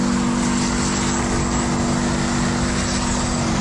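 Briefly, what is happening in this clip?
Armoured vehicle's diesel engine running with a steady drone.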